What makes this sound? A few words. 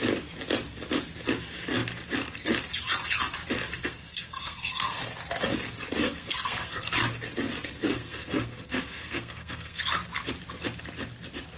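ice chewing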